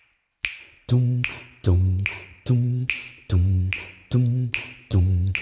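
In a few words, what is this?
finger snapping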